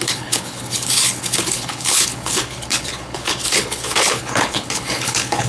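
Irregular clicks, taps and crackles of a clear plastic Treasure X Aliens toy capsule being handled while its stickers and paper inserts are peeled off.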